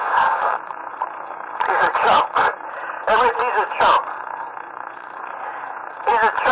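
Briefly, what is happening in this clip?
CB radio receiver carrying a keyed-up transmission: a steady rush of narrow-band noise with faint, garbled voices buried under it.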